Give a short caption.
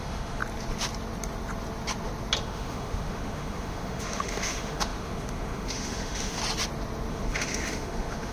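Liquid poured from a small plastic bottle into hot tub water, trickling and splashing in short runs with scattered drips, over a steady machine hum.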